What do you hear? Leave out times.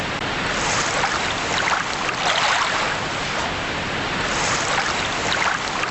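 Ocean surf.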